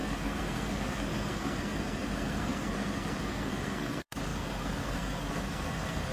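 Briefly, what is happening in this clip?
Steady low mechanical rumble with hiss, without change.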